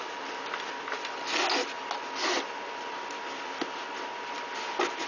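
Canvas web gear being handled: a suspender strap with a metal snap hook fed through a pack's fittings, giving two short rustling scrapes about one and a half seconds in and a few light clicks, over a faint steady hum.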